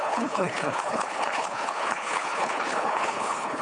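Audience applauding steadily, a dense even clapping, with a few faint voices under it early on.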